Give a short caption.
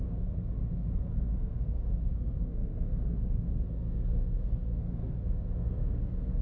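Mitsubishi Space Star's 1.2 MIVEC three-cylinder petrol engine and tyre noise heard from inside the cabin while driving, a steady low drone.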